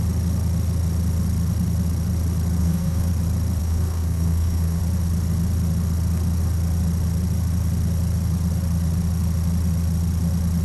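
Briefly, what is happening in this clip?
Ikarus C42 microlight's engine and propeller droning steadily in cruise flight, heard from inside the cockpit. A faint steady high tone sits above the drone.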